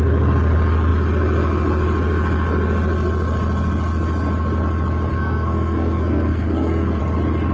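Class 66 diesel locomotive's EMD two-stroke V12 engine running while under way, heard from inside the cab as a steady low drone with a faint higher whine over it.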